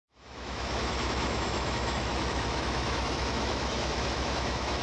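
A heavy engine running steadily, with a rapid deep throb under a loud, even mechanical noise. It comes in suddenly just after the start.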